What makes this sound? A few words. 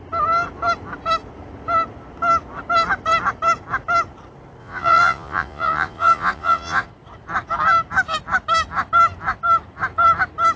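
goose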